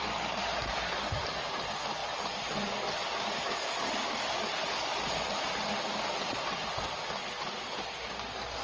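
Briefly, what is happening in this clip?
Motorised LEGO train running around its plastic track: a steady whir of the small electric motor and running gear, growing louder and softer as it goes round.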